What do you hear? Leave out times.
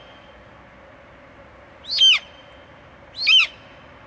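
Bald eagle calling.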